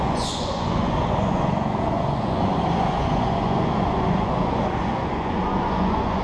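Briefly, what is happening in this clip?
Go-kart engines running around an indoor track, a steady din whose engine note rises and falls as the karts lap.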